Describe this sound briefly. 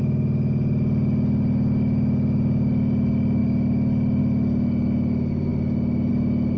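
Supercharged 427 big-block V8 of a 1969 Corvette Stingray with a Weiand roots blower, idling steadily while warming up after a cold start. A thin high whine runs over the engine note and slowly falls in pitch.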